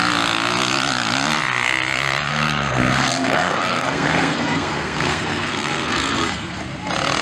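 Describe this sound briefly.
Motocross bike engines revving, the pitch rising and falling again and again as the bikes accelerate and back off around the dirt track.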